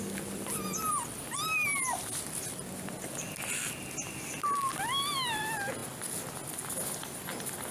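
Young kittens mewing several times in high-pitched, arched cries while nursing: two mews about a half and one and a half seconds in, then another pair about four and a half seconds in.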